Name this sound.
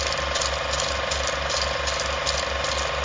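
mechanism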